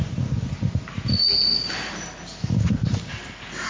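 Handling noise from a handheld microphone as it is passed between panelists: irregular low thumps and rubbing, with a brief thin high squeak about one and a half seconds in.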